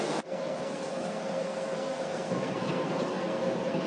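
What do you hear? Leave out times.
A steady rushing noise.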